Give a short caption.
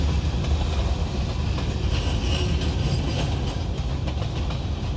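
A train rolling past, its wheels clicking and clacking over rail joints over a steady, loud rumble.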